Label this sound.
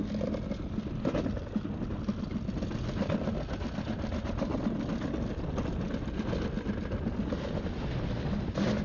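toboggan sled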